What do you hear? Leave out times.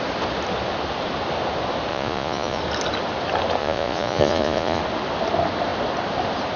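Steady rushing of the Similkameen River flowing past the campsite, with a few faint clinks and knocks over it.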